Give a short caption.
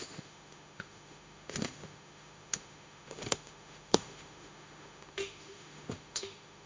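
Scattered light clicks and knocks from handling a metal camping kettle, its handle and lid clinking as it is carried and set down, along with steps and small twig snaps on the forest floor.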